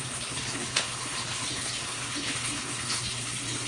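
Saltwater aquarium's circulating water: a faint, steady rush of moving water over a low, steady hum, with a single faint click about a second in.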